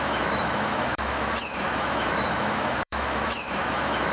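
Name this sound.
bird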